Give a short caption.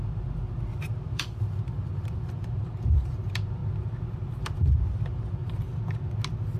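Hard plastic parts of a Dyson DC40 vacuum being handled and fitted together by hand: scattered sharp clicks and snaps.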